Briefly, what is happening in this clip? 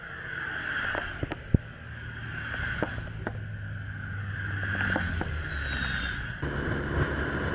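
Motorcycle riding heard from an onboard camera.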